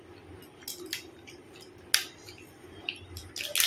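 A chocolate bar's wrapper crinkling and crackling as it is handled and peeled back: a few sharp crinkles spaced apart, then a quicker run of them near the end.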